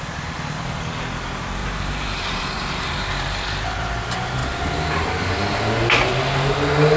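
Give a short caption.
Electric train accelerating, its motors whining in a tone that rises steadily in pitch and grows louder.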